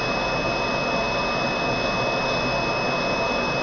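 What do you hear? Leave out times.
FPZ K-series side-channel blower running steadily in a drying plant. It starts with the previous impeller model, where a steady high whistle stands out.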